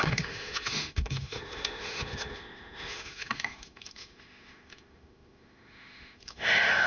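Thin plastic film crinkling and crackling as it is peeled back from a Scentsy wax melt clamshell pack. Near the end comes one sniff at the opened wax.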